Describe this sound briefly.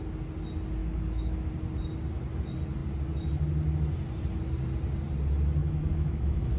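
Volvo B9TL double-decker bus heard from the upper deck while driving: the straight-six diesel drones, with a steady whine from the drivetrain.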